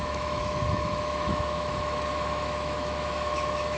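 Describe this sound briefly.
Electric locomotive standing at a platform, its auxiliary equipment giving a steady two-tone whine, with irregular low gusts of wind on the microphone.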